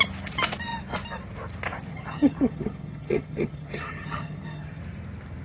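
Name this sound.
squeaky toy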